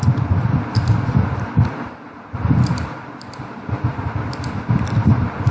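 Computer mouse clicking now and then, a few sharp clicks scattered through, over uneven low thuds.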